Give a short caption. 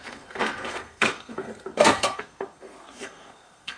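Cordless drill-driver running in several short bursts as it backs screws out of a hot plate's sheet-metal base plate, with pauses and short knocks between the runs.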